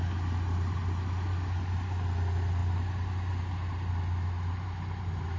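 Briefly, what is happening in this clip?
Komatsu D31P bulldozer's diesel engine running under load, a steady low drone with a higher-pitched noise that rises and falls several times as the dozer works.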